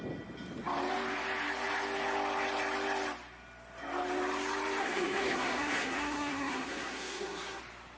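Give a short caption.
Norfolk & Western 611, a J-class 4-8-4 steam locomotive, sounds its chime whistle in the grade-crossing pattern as it passes.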